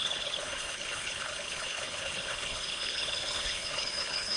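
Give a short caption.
Night chorus of insects.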